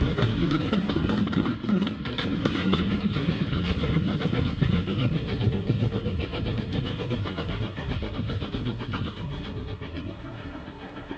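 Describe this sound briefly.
GWR 14xx-class 0-4-2 tank locomotive No. 1450 working a passenger train past at speed: its rhythmic steam exhaust beats give way to the coaches' wheels clattering over the rail joints.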